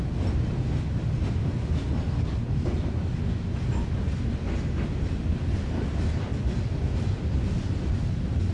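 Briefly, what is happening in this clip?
Freight train cars rolling past in a steady low rumble, with the wheels clicking over the rail joints.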